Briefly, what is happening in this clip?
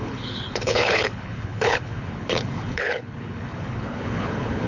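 Stainless-steel slotted spoon stirring a bottle gourd curry in an earthenware cooking pot, with irregular clinks and scrapes of metal against the pot, some of them longer scrapes.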